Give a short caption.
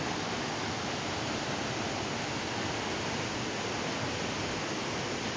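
Creek water cascading fast over sloping rock slabs: a loud, steady rushing roar.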